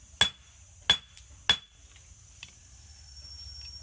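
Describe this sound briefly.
Hand hammer striking red-hot steel on an anvil while forging a wangkil (small weeding hoe) blade, each blow with a short metallic ring.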